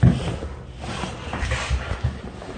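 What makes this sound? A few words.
tap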